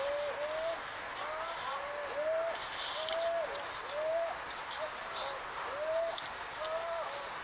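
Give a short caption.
Crickets trilling steadily at a high pitch.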